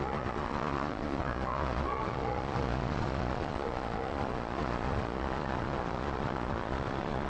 This is a recording in a forrest near to Loncoyén. I used Sennheiser MS microphones (MKH8050 MKH30) and a Sound Devices 633.